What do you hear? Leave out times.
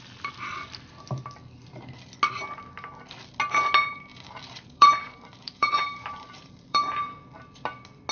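Metal spoon scraping roasted urad dal and green chillies out of an iron kadai and clinking against a stainless-steel mixer jar.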